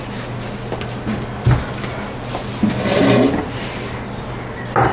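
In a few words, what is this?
tabletop handling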